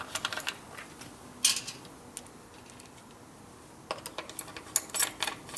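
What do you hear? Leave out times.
A hand bit driver with a Phillips bit turning small screws, its ratchet clicking in quick runs of fine, even clicks, three main runs with pauses between.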